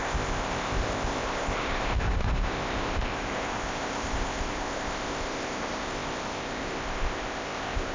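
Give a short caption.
Ocean surf breaking and washing below the cliffs, a steady rushing noise.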